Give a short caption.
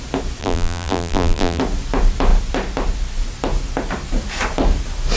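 Chalk writing on a chalkboard.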